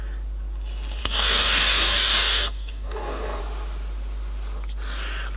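A direct-lung draw on a Hellvape Drop Dead RDA: a breathy hiss of air pulled through its many small airflow holes, starting about half a second in and lasting about a second and a half. This is followed by a fainter, longer exhale of vapour.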